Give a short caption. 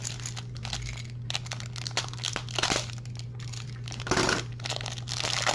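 Plastic wrap around a stack of trading cards crinkling and tearing as it is opened.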